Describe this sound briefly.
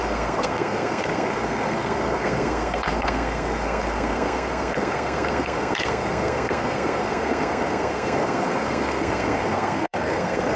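Shallow stream water running steadily.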